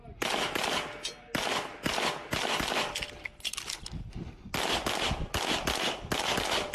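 Rapid 9mm pistol fire from a Beretta 92X Performance. Quick strings of shots come a fraction of a second apart, with a short lull about halfway through, then a dense string.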